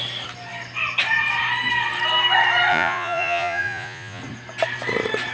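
A rooster crowing once, starting about half a second in and lasting a couple of seconds, over a steady low hum.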